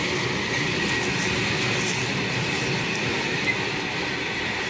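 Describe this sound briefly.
Freight train of covered hopper wagons rolling past close by: a continuous rumble of wheels on rail, with a steady high ringing squeal from the wheels and a few faint clicks over the rail joints.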